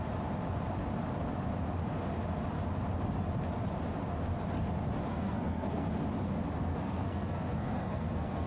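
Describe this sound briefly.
A SOR NB 18 articulated city bus under way, heard from inside the cabin: a steady mix of engine, drivetrain and road noise.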